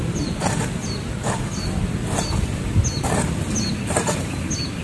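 Garden hoe chopping into weedy ground, a short strike about once a second, while small birds chirp.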